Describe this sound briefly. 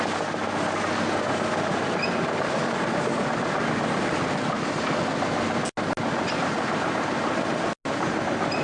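Diesel engines of tracked hydraulic excavators running steadily as they dig spoil, with scattered knocks and scrapes from the buckets and rubble.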